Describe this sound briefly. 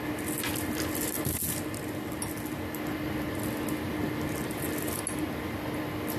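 Light handling noise of jewellery-making: a few small clicks and taps from pliers and unakite stone chip beads as wire is wrapped into a loop, over a faint steady hum.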